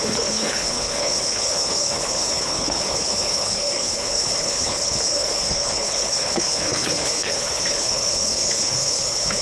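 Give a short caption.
Steady chorus of insects: a continuous high-pitched drone that swells and eases slightly, over a fainter steady lower tone.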